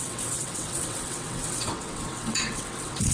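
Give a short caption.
Shabu-shabu broth boiling in a pot on an induction cooker: a steady hiss over a low hum.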